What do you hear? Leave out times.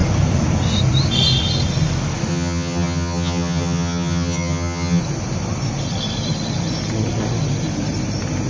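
A small bell or chime ringing a few times in short, clear high tones, over a steady low background hum.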